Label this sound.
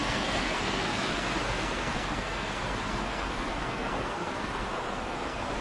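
rushing water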